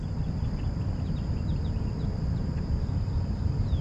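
Outdoor pond-side ambience: a steady high insect trill and a few short, quick chirps over a low, uneven rumble.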